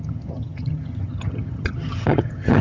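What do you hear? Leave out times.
A person eating egg biryani by hand: close, wet chewing and lip smacks, mixed with sharp clicks and light scrapes of fingers on a steel plate.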